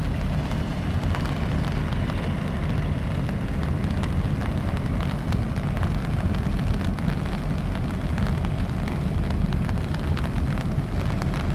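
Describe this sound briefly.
Wind buffeting the microphone in a steady low rumble, with rain falling.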